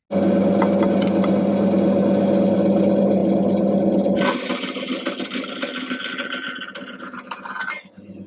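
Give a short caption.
Band saw running and cutting a small wooden dowel.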